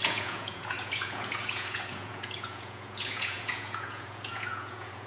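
Hands washing pieces of fish in a plastic basin of water: irregular sloshing and splashing, with drips as the pieces are moved about.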